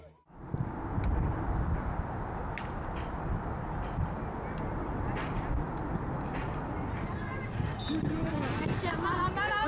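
Outdoor training-pitch ambience with wind rumbling on the microphone and scattered thuds of footballs being kicked. Two sharp kicks stand out about eight and nine seconds in, followed by players' voices calling out. A brief dropout just after the start marks an edit cut.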